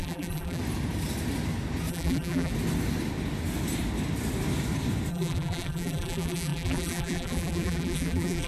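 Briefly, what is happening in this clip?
Freight cars of a passing train, covered hoppers and open-top hoppers, rolling by: a steady, continuous rumble of steel wheels on the rails.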